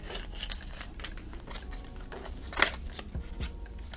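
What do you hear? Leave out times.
Paper banknotes rustling and crinkling as they are handled and counted.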